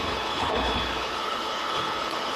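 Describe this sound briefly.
Steady whirr of a welder's powered-air respirator blower fan.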